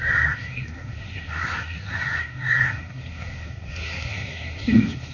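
Crows cawing: short calls, two near the start and three more about one and a half to two and a half seconds in, over a steady low hum.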